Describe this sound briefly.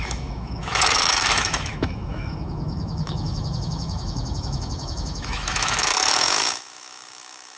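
Bosch GBH2-28L SDS-plus rotary hammer drilling a 3/4-inch hole into a rock boulder.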